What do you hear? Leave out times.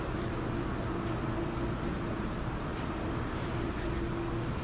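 Steady mechanical hum of an indoor market hall's machinery, such as refrigerated display cases and ventilation: an even drone with a constant low tone. A few faint clicks sound through it.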